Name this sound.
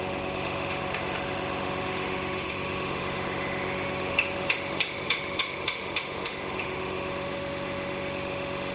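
hammer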